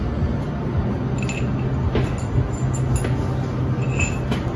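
A few faint, scattered clinks of small metal parts and tools being handled, over a low steady hum.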